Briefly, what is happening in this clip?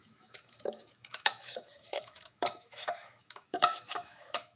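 A steel spoon clinking and scraping against a steel mixer-grinder jar and bowl while thick ground batter is scraped out of the jar.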